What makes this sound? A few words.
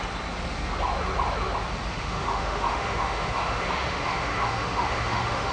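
warning alarm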